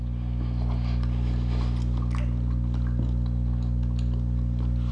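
Close-miked chewing of a mouthful of burger: faint, scattered small mouth clicks, over a steady low electrical hum that is the loudest thing throughout.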